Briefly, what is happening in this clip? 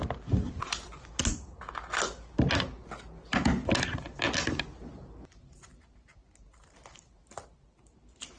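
A plastic zip pouch rustling and crinkling as small items are handled, with light clicks and knocks of objects set down on a table. It comes in several bursts with quieter pauses between.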